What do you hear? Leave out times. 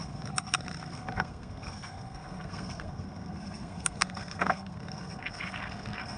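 Steady wind and tyre noise from riding a bicycle on an asphalt road, heard from a camera on the bike. Scattered sharp clicks and knocks come from the bike rattling over bumps.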